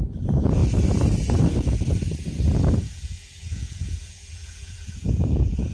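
Freight train of tank cars rolling slowly past at close range: a heavy, uneven low rumble that falls away about three seconds in and comes back near the end, over a steady hiss.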